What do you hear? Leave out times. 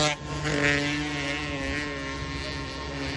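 270 micro sprint cars lapping a dirt oval, engines running hard throughout.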